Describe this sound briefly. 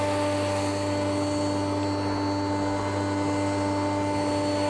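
Hyundai 1400-watt pressure washer running steadily under load, its carbon-brush motor and pump giving a constant hum with several steady tones. Over it is the hiss of the high-pressure water spray striking the solar panel glass.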